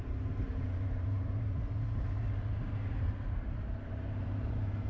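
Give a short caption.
Game-drive vehicle driving along, its engine and running gear a steady low drone.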